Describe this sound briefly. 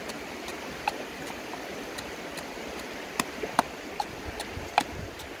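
Wooden pestle knocking now and then in a clay mortar over a steady rushing of stream water.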